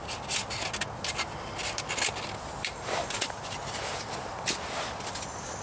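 Thin perforated sheet-metal panels of a flat-pack fire pit being flexed and slotted together, giving a series of light metallic clicks and clacks, the sharpest about two and a half seconds in.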